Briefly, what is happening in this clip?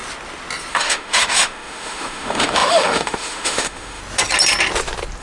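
Irregular knocks, scrapes and rustles of camp-kitchen gear being handled and set down on a stainless steel table, a few sharper clacks standing out.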